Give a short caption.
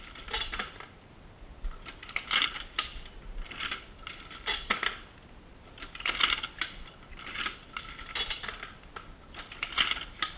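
Dillon SL900 shotshell reloading press being cycled.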